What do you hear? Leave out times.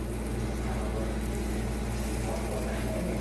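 Dough balls frying in a small pot of hot oil, a steady sizzle, over a low steady hum.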